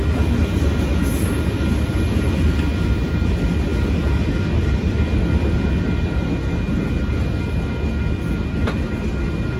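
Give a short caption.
Union Pacific manifest freight train's cars rolling past over a grade crossing: a steady, loud rumble of wheels on rail, with a steady high ringing tone above it.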